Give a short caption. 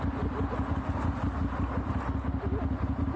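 Ducati Monster 796's air-cooled L-twin engine idling steadily at a standstill, with an even low pulse.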